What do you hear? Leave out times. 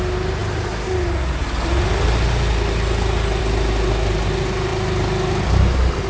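Propane-fuelled Toyota forklift engine running as the forklift creeps along carrying a heavy upright tank on its forks.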